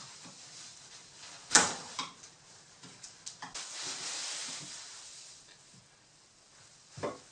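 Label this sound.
wood joint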